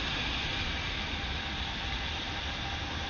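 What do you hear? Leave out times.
Airflow of a paraglider in flight rushing over the action camera's microphone.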